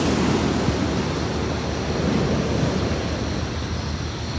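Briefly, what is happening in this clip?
Sea waves breaking on a beach.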